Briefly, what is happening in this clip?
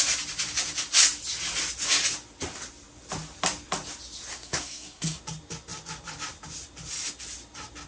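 A wide paintbrush swishing back and forth over a round table top's wet coating, in repeated bursts of quick strokes, with a few light taps.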